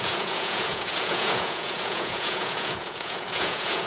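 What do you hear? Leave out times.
Heavy thunderstorm rain, driven by a strong downdraft, pounding a car's windshield and body in a steady dense roar.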